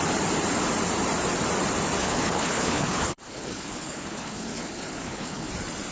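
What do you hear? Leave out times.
Mountain river water rushing and splashing over rocks in cascades and small waterfalls: a steady, loud rush.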